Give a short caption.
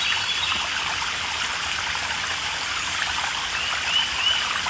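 Steady running water, like a stream.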